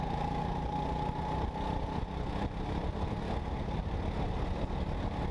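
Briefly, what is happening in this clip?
Racing go-kart engine running hard, heard close up from on board the kart, its pitch drifting gently up and down.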